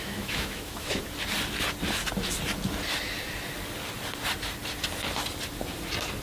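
Soft, irregular scuffs and rustles of a bare foot sliding over carpet and into felt slippers.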